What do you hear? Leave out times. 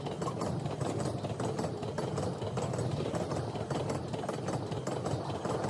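Freight train of open-top gondola cars rolling past at close range: a steady loud rumble and rattle of wheels and car bodies, with rapid wheel clicks on the rails.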